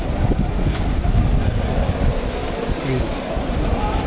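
Automatic document feeder of a Kyocera TASKalfa copier running, pulling sheets through one after another, about one page a second, as it scans originals.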